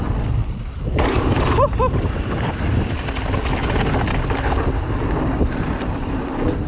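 Wind buffeting the camera microphone on a downhill mountain bike run, over the rumble and rattle of tyres rolling on dirt trail and wooden boardwalk planks.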